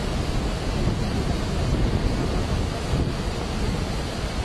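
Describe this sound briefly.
Swat River in flash flood: a muddy torrent rushing past in standing waves, a loud steady rush with a heavy low rumble.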